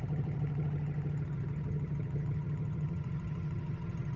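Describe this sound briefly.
Hino truck's diesel engine idling steadily, with its air brake compressor running. A brake air line is blocked by ice, so the air is forced back out instead of building pressure.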